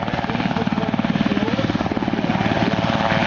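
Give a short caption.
Swiss Air Force AS332 M1 Super Puma helicopter flying close by: main rotor and twin turboshaft engines running loudly and steadily.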